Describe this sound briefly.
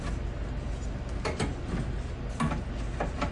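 Scattered sharp plastic clicks and knocks, about half a dozen.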